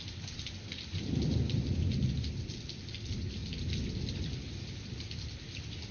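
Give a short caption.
Heavy rain hissing steadily, with rolling thunder.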